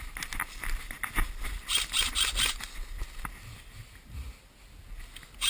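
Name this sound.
airsoft gun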